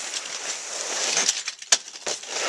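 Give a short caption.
A wheeled, man-powered snow plow blade being pushed through snow on a paved driveway in repeated strokes.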